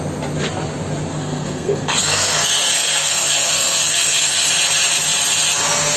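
Small angle grinder grinding a steel pipe socket joint: it starts suddenly about one and a half seconds in and carries on as a steady, loud hiss.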